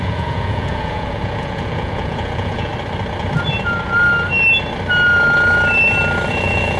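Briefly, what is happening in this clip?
Detroit Diesel Series 60 engine of a 2001 MCI D4000 coach heard from the rear seats.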